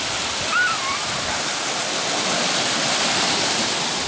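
Small waves breaking and washing in over a shallow sandy beach, a steady rushing surf that swells near the end. About a second in, a short high cry, a child's shout.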